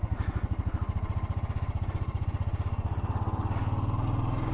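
Motorcycle engine running with a fast, even train of firing pulses as the bike rides off, heard from the rider's seat.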